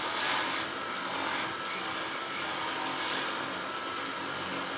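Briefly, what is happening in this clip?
Motor-driven wood lathe running steadily while a hand-held chisel cuts into the spinning wooden spindle blank.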